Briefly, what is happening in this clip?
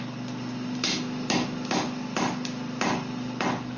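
Blacksmith's hand hammer striking a red-hot steel arrowhead held in tongs on an anvil.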